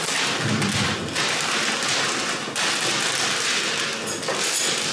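Newspaper pages rustling and crinkling as they are handled, in short irregular bursts of crackle.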